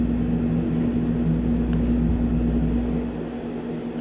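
A steady low hum over faint room noise, with no speech. A low rumble under the hum drops away about three-quarters of the way through.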